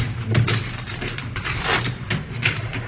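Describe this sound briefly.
Poker chips clicking in frequent, irregular short clicks as players riffle and handle their stacks, with low voices in the background.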